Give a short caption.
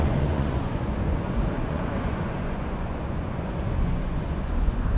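Motorcycle engine running at low speed.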